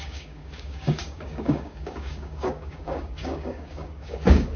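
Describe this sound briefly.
Cardboard diaper boxes and plastic-wrapped diaper packs being handled and set down on a stack: several dull thumps.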